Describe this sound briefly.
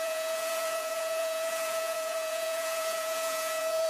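CNC milling machine cutting metal.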